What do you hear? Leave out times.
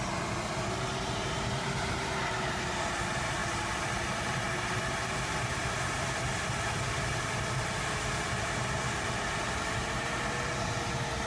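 Steady rush of airflow in the cockpit of an Arcus M glider in flight, with a faint variometer tone slowly rising and falling in pitch as the glider meets lift and sink.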